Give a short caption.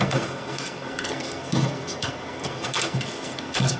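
Irregular metallic clicks and knocks as an NVIDIA GeForce GTS 240 graphics card is slid back into its expansion slot and seated against a desktop PC's metal case.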